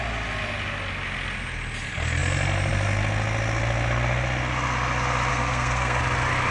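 Tractor diesel engine and car engine running flat out in a tow-rope pull, the engines working hard against the load. The engine note sags briefly a little under two seconds in, then rises again and holds at higher revs.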